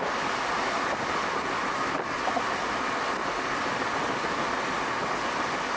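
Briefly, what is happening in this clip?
Steady road and tyre noise with wind, heard from inside a car cruising at freeway speed.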